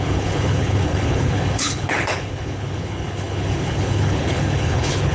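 Kitchenware clattering: two sharp clinks about one and a half seconds in, then a few lighter taps, over the steady low hum of a range hood fan.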